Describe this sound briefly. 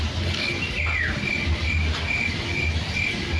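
Outdoor ambience.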